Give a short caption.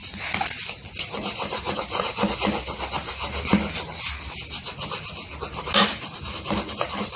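Crayon rubbing back and forth over paper as a large area is coloured in: a faint, steady, scratchy rasp.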